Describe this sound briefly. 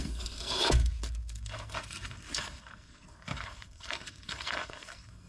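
Metal tools clinking and knocking against metal and gritty sand as a freshly poured hot metal casting is dug out of its sand mold with pliers.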